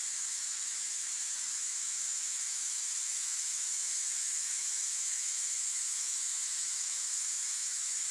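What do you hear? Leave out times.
Water jetting steadily from a pipe outlet onto a floor already under standing water, a constant hiss, as the kitchen floor is flooded for a leak test.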